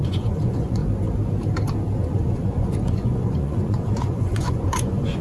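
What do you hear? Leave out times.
Scattered small clicks and rustles of hands fitting cables and the plastic display housing back onto an electric scooter's handlebar stem, over a steady low hum.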